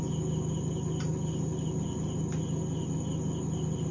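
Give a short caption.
Scattered sharp clicks of the plastic casing and parts of an opened induction cooktop being handled and fitted back together.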